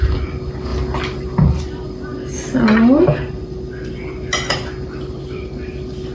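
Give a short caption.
Metal spoon clinking against a ceramic bowl while a salad is tossed.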